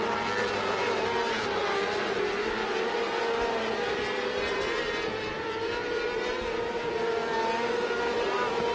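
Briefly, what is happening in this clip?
Several micro sprint cars with 600cc multi-cylinder motorcycle engines racing on a dirt oval. Their high-revving engine notes overlap, rising and falling in pitch as the cars lap.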